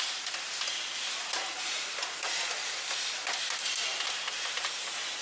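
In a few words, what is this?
screwdriver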